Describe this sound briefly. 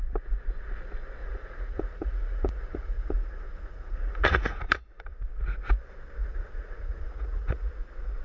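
Wind buffeting a helmet-mounted action camera's microphone on a mountain-bike ride down a dirt trail, a constant rumble with a steady hiss over it. Frequent irregular clicks, knocks and rattles from the bike and tyres jolting over the rough ground.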